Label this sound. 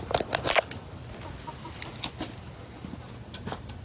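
clicks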